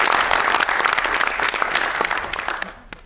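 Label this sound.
applause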